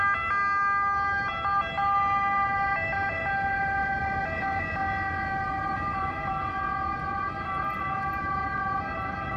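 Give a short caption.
Italian ambulance two-tone siren (bitonale) alternating between two steady pitches.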